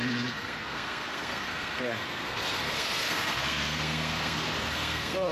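Road traffic on a wet road: a passing vehicle's tyre hiss swells about two and a half seconds in, followed by a vehicle's low, steady engine drone lasting a second or two.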